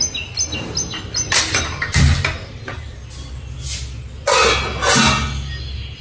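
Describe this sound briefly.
Stainless steel pots and lids clanking on a gas stove: a handful of sharp metal knocks.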